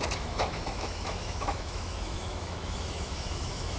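Electric M-chassis mini RC cars racing: a steady whir and hiss of motors and tyres over a low rumble, with several sharp clicks in the first two seconds.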